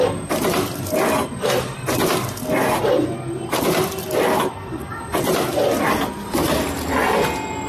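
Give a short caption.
Horizontal flow-wrapping (pillow-pack) machine running, its sealing and cutting mechanism clattering in an even, quick, repeating cycle as it wraps blocks of clay in film.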